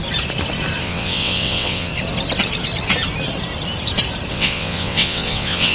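Marsh birds calling: a busy mix of short chattering notes and trills, with a fast run of clicking notes about two and a half seconds in.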